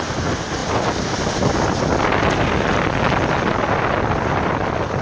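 Strong wind gusting over the microphone, a dense, unbroken rush that swells and eases with the gusts.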